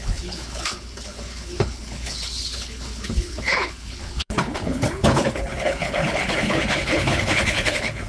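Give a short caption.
Kitchen clatter.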